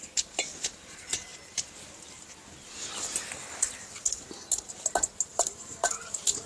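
Wooden pestle knocking in a stone mortar, pounding garlic, as faint irregular knocks that grow sharper in the second half. A short rustle comes about two and a half seconds in.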